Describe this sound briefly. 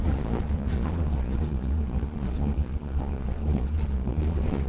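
JR East 205 series electric train running, heard inside the car directly above its line breaker: a steady low running rumble with a hum, and wheels clicking over rail joints.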